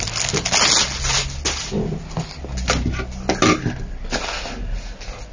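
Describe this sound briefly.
Thin plastic crinkling and rustling irregularly as the dispenser's plastic bag covers and loose wrapping are handled.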